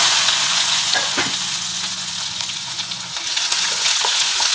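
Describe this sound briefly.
Mustard seeds popping and crackling in hot oil in an aluminium kadai, a tempering.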